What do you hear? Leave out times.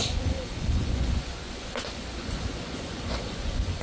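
Wood fire crackling: three sharp pops at irregular intervals, the first the loudest, with fainter ticks between them over a low rumble.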